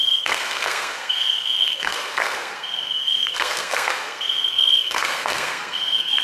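A whistle blown in a steady rhythm, one short held blast about every second and a half, each followed by a few sharp hits, over applause.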